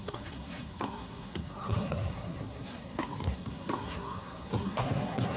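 Tennis rally on an indoor court: a string of sharp pops from rackets striking the ball and the ball bouncing, a hit every half-second to second.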